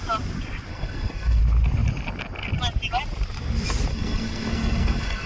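Low rumble and wind on the microphone inside a car, with a loud low gust about one and a half seconds in and a short snatch of voice. A low steady hum begins about three and a half seconds in.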